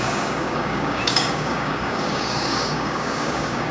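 Spoon spreading tomato sauce over pizza dough in a pan: quiet, soft rubbing and scraping, with a small click about a second in.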